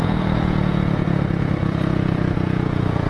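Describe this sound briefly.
Motorcycle engine with an aftermarket USA Racing exhaust, running steadily while riding.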